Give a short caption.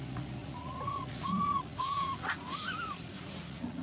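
Animal calls.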